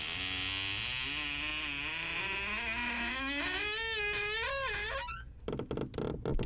Sound effects > Objects / House appliances
Old Wooden Door Creaking
Old Wooden Door from a closet. Creaking very slow.